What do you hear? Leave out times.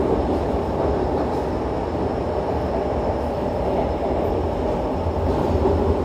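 Yokohama Blue Line 3000A subway car with Mitsubishi GTO-VVVF traction equipment running between stations, heard from inside the car as a steady mix of wheel and motor noise.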